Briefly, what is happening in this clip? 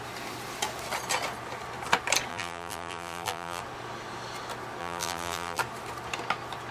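Plastic housing and circuit board of a Respironics sleep apnea machine being handled during disassembly: scattered light clicks and knocks of plastic and board, over a faint steady hum.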